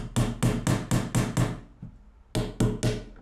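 Homemade plywood cajon tapped in a run of sharp strikes: about seven quick ones, a pause, then three more. The front-panel screw has just been loosened to adjust the snare sound, and the taps test how it now sounds.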